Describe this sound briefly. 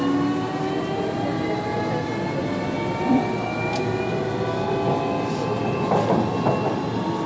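JR Kyushu 305 series electric train heard from inside the motor car as it accelerates.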